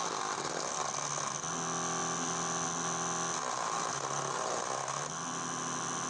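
Small brushed DC motor in a homemade chilli chopper, spinning a blade inside a plastic container. It runs with a steady high whine, and its lower hum shifts in pitch a few times as chillies are fed in.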